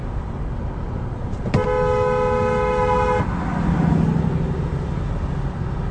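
Car horn sounding one steady blast about a second and a half long, starting near two seconds in, over continuous road rumble.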